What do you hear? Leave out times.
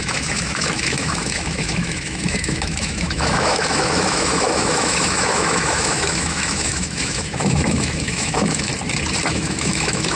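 Water sloshing and splashing as a person wades and sweeps a round hand net through waist-deep water, with a few louder splashes.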